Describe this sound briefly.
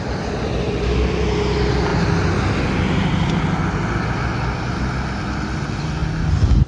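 Road traffic passing: a pickup truck drives by.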